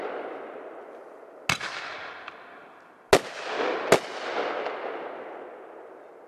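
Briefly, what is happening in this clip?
Three shots from a 500-gram fireworks cake. Each starts with a launch thump.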